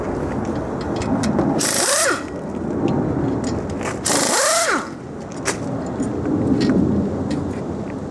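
Air-powered wrench run in two short bursts, about one and a half and four seconds in, each a hiss of air with a whine that rises and falls as it spins the caliper bolts out.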